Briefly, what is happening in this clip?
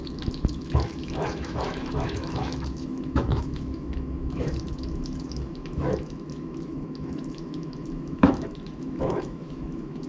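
Spatula stirring thick, creamy spinach mac and cheese in a pan: wet squelching and irregular clicks and scrapes of the utensil against the pan, over a steady low hum.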